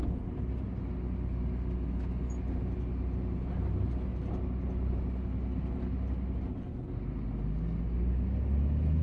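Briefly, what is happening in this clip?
Scania 114 G 380 truck's diesel engine heard from inside the cab while driving.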